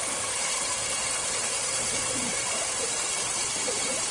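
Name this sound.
circular saw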